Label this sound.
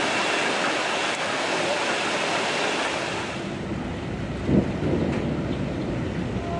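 rain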